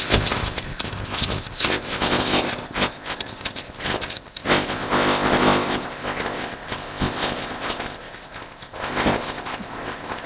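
Helsport Valhall tent fabric rustling and crinkling as a pole is pushed through its sleeve and the fabric is pulled and lifted. It comes in uneven swells with scattered crackles.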